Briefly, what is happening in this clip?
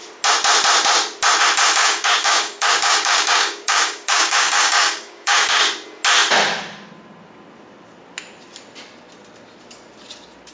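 Hammer striking a bearing race driver to drive a new rear wheel bearing into a Crown Victoria's axle housing.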